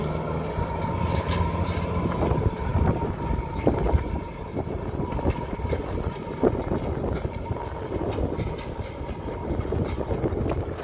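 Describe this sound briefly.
Pickup truck engine running as the truck drives off along a muddy dirt track.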